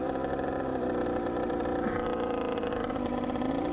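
Kawasaki KX100 single-cylinder two-stroke dirt bike engine idling, its pitch sagging a little and picking up again near the end.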